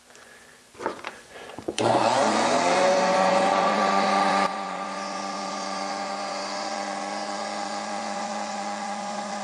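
A few faint clicks of handling, then a Livingart electric rotary carver is switched on about one and a half seconds in. Its whine rises in pitch for a moment as it spins up, then holds steady, dropping a little in level near the halfway point.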